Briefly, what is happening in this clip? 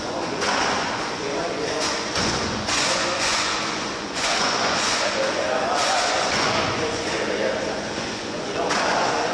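Feet landing hard on a wooden plyo box and on the gym floor during repeated box jumps.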